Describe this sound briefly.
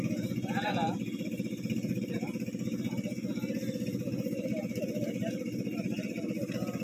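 An engine running steadily with a fast, even pulse, under faint crowd voices.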